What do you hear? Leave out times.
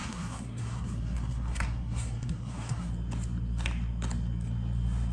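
Metal spoon stirring thick banana cake batter in a plastic tub: soft wet scraping with a few sharp clicks of the spoon against the sides, over a steady low hum.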